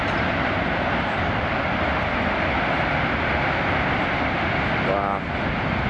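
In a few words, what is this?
jet engine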